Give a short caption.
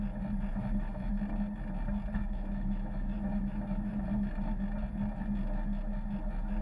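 A 7¼-inch gauge miniature railway locomotive running along the track hauling its passenger train: a loud, steady drone with a strong low hum.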